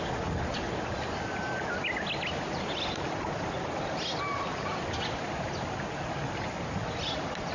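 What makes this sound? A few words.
bird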